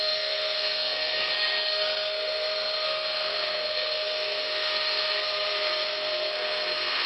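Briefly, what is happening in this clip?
Electric RC scale Bell UH-1 Huey helicopter hovering, a steady high whine of its electric motor and drive gears over the rotor's rush.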